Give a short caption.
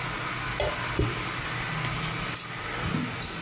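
A metal spoon and fork clinking and scraping against a plate while eating, with several scattered sharp clinks.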